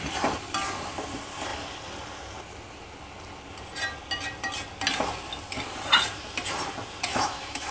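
A metal ladle stirring and scraping thick carrot halwa around a metal pan in irregular strokes, more of them in the second half, over a soft sizzle of the halwa cooking in ghee on a low flame.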